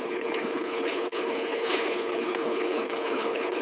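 A few faint, scattered crunches of a nyala chewing a piece of tortoise shell, heard over a steady hiss and a constant low electrical hum.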